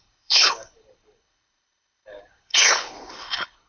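A man's short, sharp, forceful exhales as he strains through repetitions on a lying leg curl machine: two about two seconds apart, and a third starting near the end.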